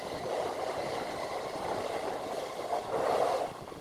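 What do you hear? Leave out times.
A JR East E233 series electric commuter train pulls out past the platform, its wheels rolling on the rails and growing steadily louder.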